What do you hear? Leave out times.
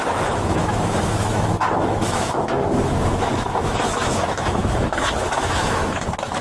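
Trash being rummaged through: plastic bags and bottles rustling and crinkling without a break, over a steady low rumble.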